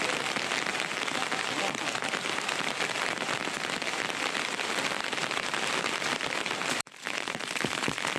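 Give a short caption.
Steady rain falling on slate and corrugated-metal roofs and wet ground, a dense even hiss of drops.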